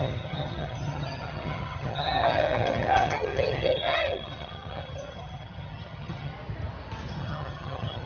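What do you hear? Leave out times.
Volleyball gym in a large echoing hall: players' voices and shouts, short high sneaker squeaks on the hardwood court, and balls bouncing and being struck.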